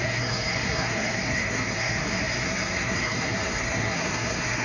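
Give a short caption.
Helicopter in cruising flight heard from inside the cabin: a steady, loud engine and rotor drone with a constant high whine over it.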